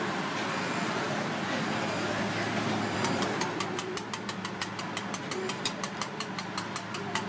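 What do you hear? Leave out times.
A thin metal utensil beating egg whites in a small stainless steel bowl, clicking rapidly and evenly against the bowl's side.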